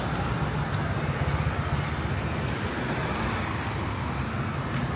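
Street traffic: motor vehicles running with road noise and a steady low hum.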